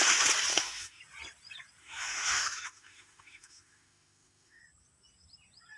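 Plant leaves rustling against the phone twice as it is pushed through the crop, the first time for about a second. Faint bird chirps follow in the second half.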